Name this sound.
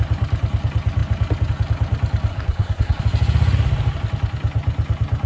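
motorcycle engine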